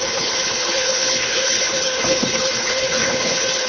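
Electric bowl-lift stand mixer running on a low speed, setting 2 of 10, mixing flour and yeast mixture into dough: a steady motor whine over an even hiss.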